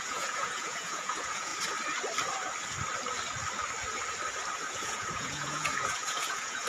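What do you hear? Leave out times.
Shallow stream water running steadily over rocks.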